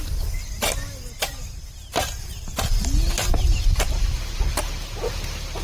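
A short-handled hand hoe chopping into grassy soil: about seven sharp strikes at an uneven pace, roughly one every two-thirds of a second.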